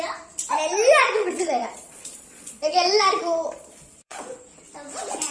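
A young girl talking in several short phrases.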